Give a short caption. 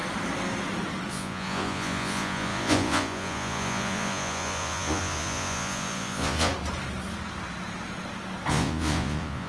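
Mack front-loader garbage truck emptying a dumpster: the diesel engine runs under load to drive the hydraulic arms lifting the steel container over the cab and lowering it again.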